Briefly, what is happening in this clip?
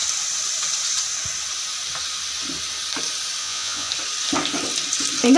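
Sliced onions frying in oil in an aluminium pressure cooker, sizzling steadily, with a wooden spatula stirring and scraping the pan.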